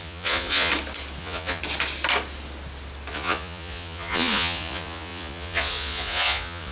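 Plastic toy vehicles and action-figure parts being handled, giving irregular clicks, knocks and clatter in small groups, over a steady low hum.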